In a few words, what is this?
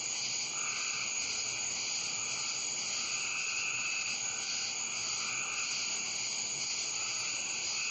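frogs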